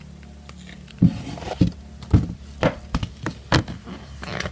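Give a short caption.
Handling noise from a picture book and hands moving right at the microphone: a series of irregular knocks and taps.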